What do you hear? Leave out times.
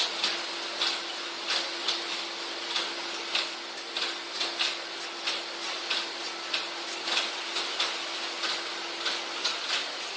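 Styrofoam block machine running: a steady hum with a quick, uneven clicking over it.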